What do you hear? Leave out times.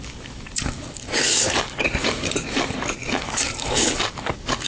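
Close-miked eating of spicy buckwheat makguksu noodles: wet chewing and mouth clicks.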